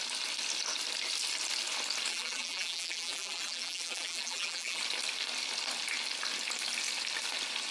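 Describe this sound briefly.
Cornflour-coated paneer cubes deep-frying in hot refined oil.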